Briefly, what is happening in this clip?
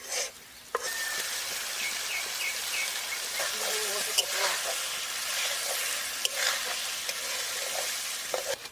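Spice paste frying and sizzling in a steel kadai, stirred with a metal spatula that clacks and scrapes against the pan.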